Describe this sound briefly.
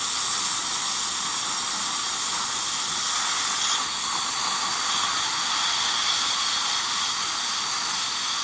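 Steady hiss of running dental equipment.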